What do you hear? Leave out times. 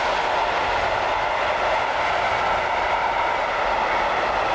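Long freight train of tank, car-carrier and sliding-wall wagons rolling past on a mainline track.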